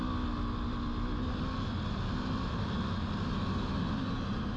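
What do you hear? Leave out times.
450cc four-stroke single-cylinder enduro motorcycle engine being ridden hard, its pitch rising and falling with the throttle.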